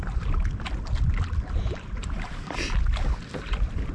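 Wind gusting over the microphone in an uneven low rumble, with small lake waves lapping against the shoreline rocks and a scatter of faint ticks.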